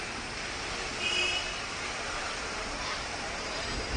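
Road traffic on a busy city street: cars, a bus and scooters running past in a steady wash of noise. About a second in there is a brief high tone, and a low rumble swells near the end.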